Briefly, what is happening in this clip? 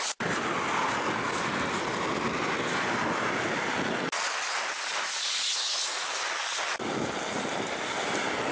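Steady rushing noise of riding a bicycle along a path beside a highway: wind on the microphone mixed with tyre noise from traffic on the road alongside.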